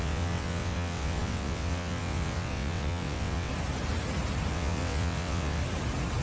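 Steady rushing of a muddy flash-flood torrent carrying debris, loud, with a deep rumble underneath.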